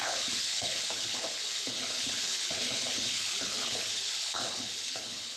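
Cubed vegetables (potato, brinjal, capsicum, raw banana) sautéing in hot oil in a kadai: a steady sizzle, with a metal ladle scraping and knocking against the pan as they are stirred. One sharper knock comes about three-quarters of the way through.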